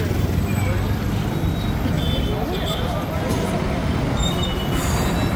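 Street traffic ambience: a steady low rumble of passing vehicles with faint voices in the background.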